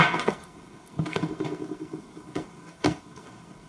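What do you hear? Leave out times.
A tarot deck being shuffled by hand: cards clicking and snapping at irregular intervals.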